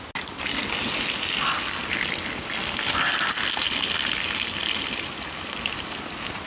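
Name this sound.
pouring liquid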